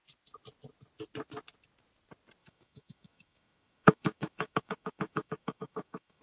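Crumpled aluminium foil dabbed repeatedly onto a canvas panel with acrylic paint: quiet, scattered taps at first, then from about four seconds in a quicker run of about seven taps a second.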